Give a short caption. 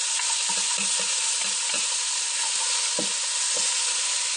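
Beef bone chunks sizzling as they sear in a stainless steel pot, with a metal spoon scraping and clinking against the pot as they are turned, many short clicks over a steady hiss.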